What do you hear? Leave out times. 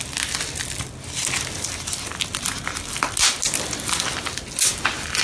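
Plastic wrapping crinkling and tearing in short, scattered bursts as wrapped coins are unwrapped by hand, with occasional sharp clicks.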